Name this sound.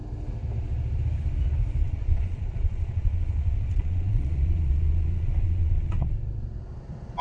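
vehicle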